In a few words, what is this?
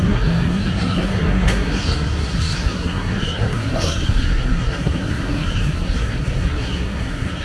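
car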